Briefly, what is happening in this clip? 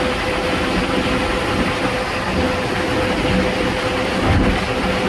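Steady road noise from a vehicle driving across a bridge deck: tyre and wind rumble under a steady hum.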